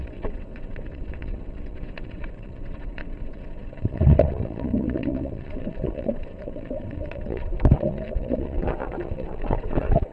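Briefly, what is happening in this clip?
Muffled underwater sound picked up by a camera below the surface: swirling water and bubbles with many small clicks and crackles, all dull and low.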